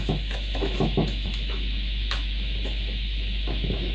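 Hands working the plastic case and battery and hard-drive release button of a Compaq LTE Elite 475CXL laptop: a few light clicks and knocks, then one sharper click a little after two seconds in, over a steady low hum. The release does not work.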